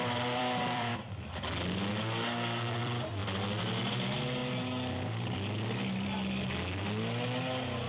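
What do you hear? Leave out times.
Several demolition-derby compact cars' engines revving hard at once, their pitches rising and falling over and against each other as they manoeuvre.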